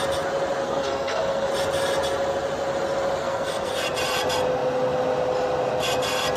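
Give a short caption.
Metal being machined.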